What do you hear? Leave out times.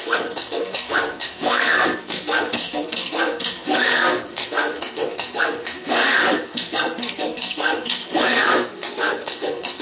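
Mosaic tile-laying robot working in a steady cycle.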